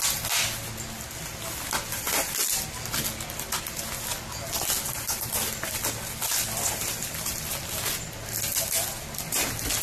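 Thin plastic packaging crinkling and crackling irregularly as plastic sachets are handled and pulled out of a black plastic bag.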